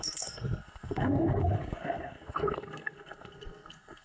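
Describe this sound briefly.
Muffled underwater sound picked up on a diving camera: irregular gurgling and bubbling swells with a few sharp knocks and clicks from handling, over faint steady hum tones.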